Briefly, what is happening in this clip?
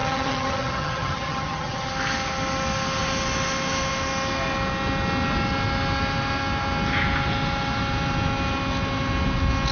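HobbyKing Super G RC autogyro in flight, its electric motor and propeller giving a steady high whine.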